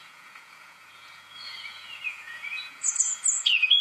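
Recording of a European robin singing: thin, high warbling phrases, soft at first and louder from about three seconds in, over a steady background hiss.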